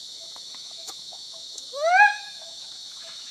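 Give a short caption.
Crickets trilling in a steady high-pitched chorus.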